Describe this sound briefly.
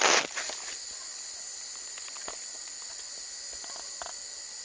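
Steady high-pitched chirring of an insect chorus, typical of crickets.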